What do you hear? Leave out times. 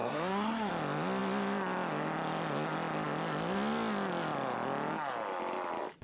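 Echo two-stroke chainsaw carving wood, its engine revving up and down over and over as each cut is made.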